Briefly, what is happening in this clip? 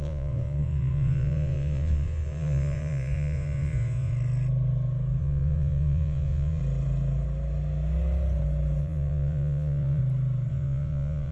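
Polaris RZR Pro XP side-by-side's 925 cc twin-cylinder engine breathing through an EVO Captain's Choice exhaust.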